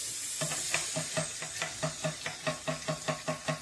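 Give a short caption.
Dough frying in hot oil in a pan, a steady sizzle.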